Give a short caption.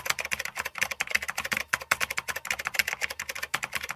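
Keyboard typing.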